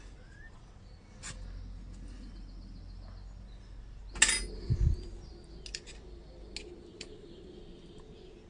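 Small metal clicks and clacks as the thin metal parts of an old lamp's back plate are handled and pried at with pliers. The loudest is a sharper clack with a low thud about four and a half seconds in, followed by a few lighter ticks.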